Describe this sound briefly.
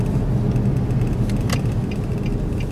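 Car cabin sound while driving: a steady low rumble of engine and road noise.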